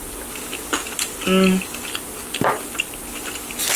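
Close-miked eating sounds from a chicken wing: wet lip smacks and clicks, a short hummed "mm" about one and a half seconds in, and a sharp smack past the middle. Near the end, aluminium foil crinkles as the wings in their foil tray are handled.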